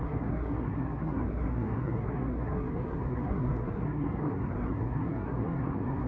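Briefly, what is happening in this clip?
Steady engine drone and rushing air inside the passenger cabin of an Airbus A321neo airliner, a deep, even rumble with no breaks.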